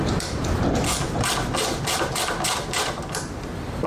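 A run of ratcheting clicks, about four a second, as a driver turns the jet holder into a Mikuni motorcycle carburettor body, ending in one sharper click near the end.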